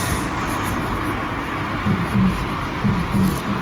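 Caran d'Ache Dunas fountain pen with a fine nib writing on plain copy paper: the nib gives a faint, soft scratch as letters are written out.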